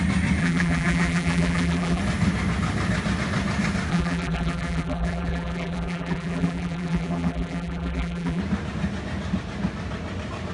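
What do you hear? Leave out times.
Express train passing on the adjacent track.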